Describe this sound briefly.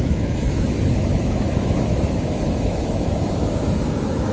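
Sea waves breaking and washing up a sandy beach, heard as a steady low rumble of surf, with wind buffeting the microphone.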